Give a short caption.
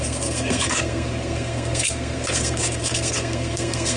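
Large chef's knife cutting through roast pork with a crusty skin and knocking and scraping on a wooden cutting board.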